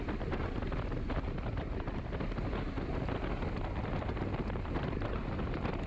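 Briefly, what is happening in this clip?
Riding a Honda NC750X motorcycle.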